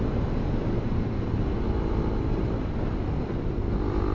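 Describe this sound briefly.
Suzuki Raider 150 Fi's single-cylinder four-stroke engine running while riding, its pitch climbing and dropping several times with the throttle. A steady low rumble of wind and road noise runs under it.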